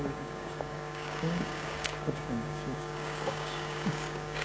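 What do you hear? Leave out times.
Steady electrical mains hum, a buzz with many overtones, with faint murmured talk over it.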